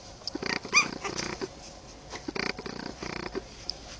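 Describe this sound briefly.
Three-week-old Boston Terrier puppies grunting and squeaking in a string of short calls, with one high squeak rising in pitch.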